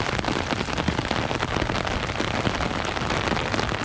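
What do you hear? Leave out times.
Steady rain falling, with many small drops tapping on an umbrella held overhead.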